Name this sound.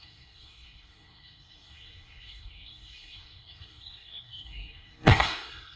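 rifle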